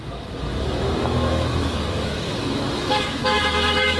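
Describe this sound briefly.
Street traffic: passing engines running.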